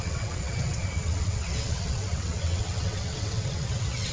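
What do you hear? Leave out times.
A steady low rumble, with a few faint, short, high chirps over it.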